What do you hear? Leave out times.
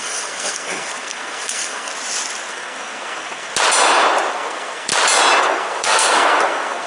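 Taurus TX22 .22 LR pistol fired without a suppressor, using standard non-subsonic ammunition.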